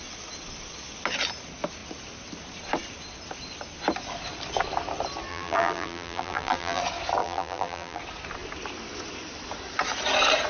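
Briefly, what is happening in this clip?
Large kitchen knife chopping potatoes on a wooden cutting board.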